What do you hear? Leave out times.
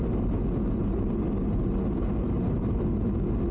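Steady low rumble of a moving vehicle, heard from on board: engine and road noise with no change in pace.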